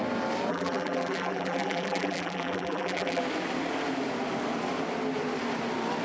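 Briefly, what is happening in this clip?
A field of winged sprint car engines circling a dirt oval, many engines running at once with their pitches rising and falling over one another in a loud, continuous mass of engine sound.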